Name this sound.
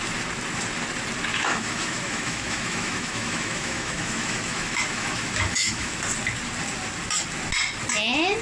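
frying rice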